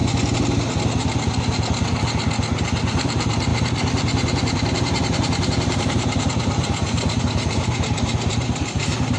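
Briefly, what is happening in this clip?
Small single-cylinder engine of a 70cc step-through motorcycle idling steadily with the throttle untouched.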